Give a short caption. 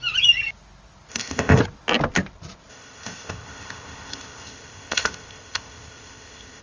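Volkswagen Touareg rear door being worked: the chrome inside handle pulled and the door latch and panel giving a string of sharp clacks and several heavy thunks, about ten in all, spread out with pauses between.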